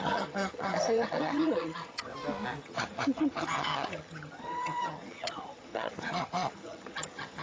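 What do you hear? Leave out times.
A small flock of white domestic geese honking and gabbling close by, in many short repeated calls that overlap one another.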